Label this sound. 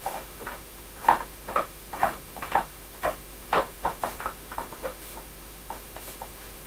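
screw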